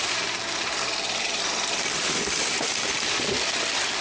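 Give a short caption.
Shark stick vacuum running steadily on carpet, sucking up confetti that clicks and rattles into the clear dust bin.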